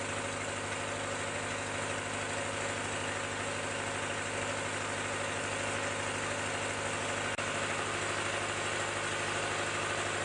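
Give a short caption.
Lister four-cylinder diesel generator set starting on its electric starter.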